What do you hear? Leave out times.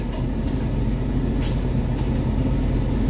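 Car engine idling, a steady low hum inside the cabin, with a radio playing low and a few light clicks.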